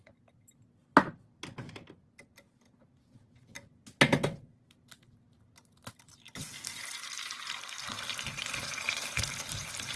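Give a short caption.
A few sharp, separate knocks.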